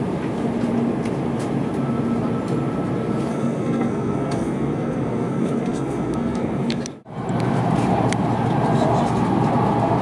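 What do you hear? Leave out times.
Cabin noise of an N700-series Shinkansen train pulling out of a station and gathering speed.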